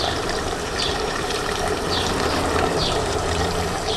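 Steady trickle of running water, with short high chirps that fall in pitch and recur about once a second.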